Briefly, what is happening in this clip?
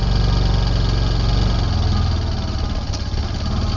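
ATV engine running steadily while the machine drives across a field, its low rumble shifting up and down in steps as the throttle changes.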